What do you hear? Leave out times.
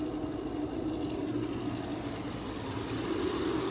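Electric vacuum pump running steadily while pulling a vacuum on an air-conditioning system.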